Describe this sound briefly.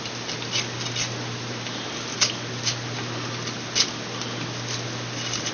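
Kitchen knife scraping a bluegill's skin away from the fillet on a plastic cutting board.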